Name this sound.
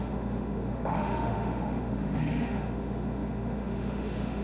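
breathing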